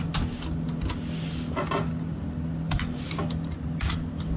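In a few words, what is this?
computer keyboard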